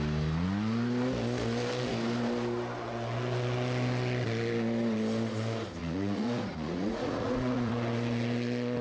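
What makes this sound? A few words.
UTV engine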